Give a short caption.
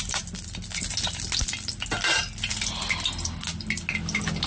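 Oil heating in an iron kadai, crackling and spitting with many small, irregular pops as it gets hot enough for frying.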